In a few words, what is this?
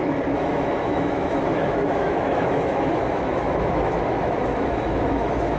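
subway train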